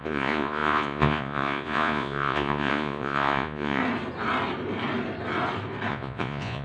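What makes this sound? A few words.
spoon stirring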